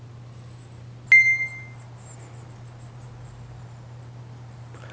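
A single short bright ding about a second in, a click followed by a pitched ring that dies away within about half a second. Under it runs a steady low hum, with faint high chirps.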